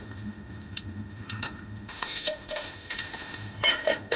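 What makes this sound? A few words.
frying food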